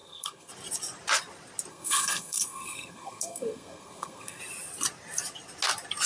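Light, irregular clicks and taps of steel dissection instruments against one another and the plastic kit tray as they are picked up and set back, the sharpest about a second in and again about five and a half seconds in.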